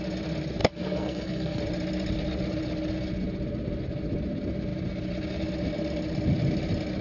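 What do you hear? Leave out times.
Outboard motor running at a steady pitch, pushing a small aluminium skiff.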